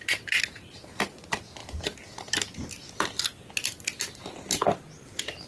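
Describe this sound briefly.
A cobbler's knife cuts and levers rubber at a plastic sandal heel, making a string of irregular sharp clicks and snips.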